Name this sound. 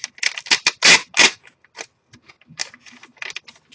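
plastic bag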